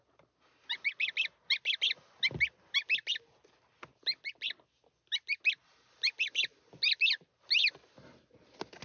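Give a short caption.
Newly hatched gosling peeping.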